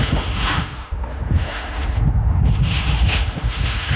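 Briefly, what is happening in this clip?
A plastic bag rustling and crinkling in irregular stretches as groundbait is handled, over a low steady rumble.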